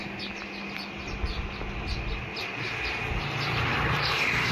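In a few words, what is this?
weaver birds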